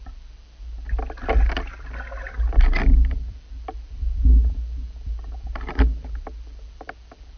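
Underwater sound picked up by a submerged camera: a low water rumble with clusters of knocks and scrapes, loudest between about a half and three seconds in and again about five and a half seconds in.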